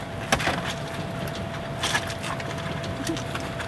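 Vehicle door clunking open, then a steady noisy rush from the open door with scattered knocks and cracks, the loudest about two seconds in.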